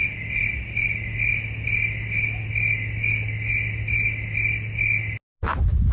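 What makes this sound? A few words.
cricket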